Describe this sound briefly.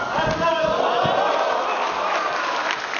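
A crowd of spectators at an MMA bout shouting and calling out during the fight.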